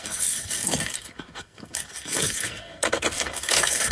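A bunch of keys jingling at a pickup truck's ignition switch, in several short jangles a second or so apart.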